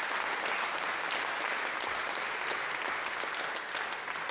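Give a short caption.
Audience applauding.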